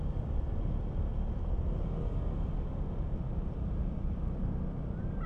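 Motorcycle riding steadily at road speed: a constant low engine drone under wind rush on the rider's microphone.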